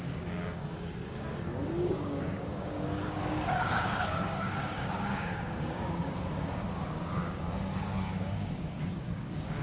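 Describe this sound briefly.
Drift car sliding through a corner.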